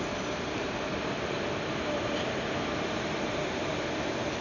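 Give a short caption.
Passenger train of ICF coaches hauled by a WAP-4 electric locomotive, pulling out and running past.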